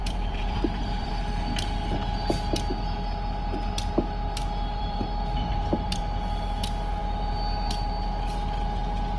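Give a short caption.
EMD SD40 locomotive's turbocharged V16 diesel working under load as it pulls a freight train slowly over a crossing: a deep steady drone with a steady whine on top.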